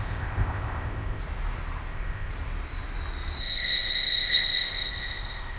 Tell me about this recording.
Summer noon, Close to the road in the woods, Insects acoustic rhythm contrast roadside traffic noise, Binaural recordings